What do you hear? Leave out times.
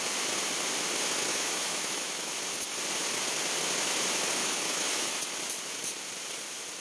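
Stick (arc) welding on steel roller chain.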